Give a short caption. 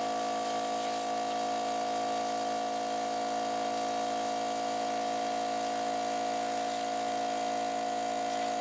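Air compressor running steadily as it refills its tank after use, a constant even hum that holds the same pitch throughout.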